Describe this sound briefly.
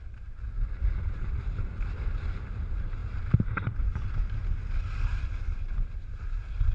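Skis scraping and chattering over firm, chopped-up snow on a fast downhill run, with heavy wind buffeting on the camera microphone and scattered sharp knocks.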